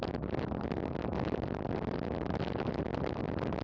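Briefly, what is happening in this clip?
Wind rushing over the action camera's microphone, mixed with a mountain bike's tyres and frame rattling over loose gravel as it coasts downhill.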